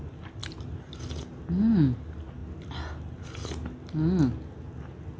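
A person eating soup close to the microphone: sipping from a spoon and chewing, with a few small clicks and two short hummed "mm" sounds about one and a half and four seconds in.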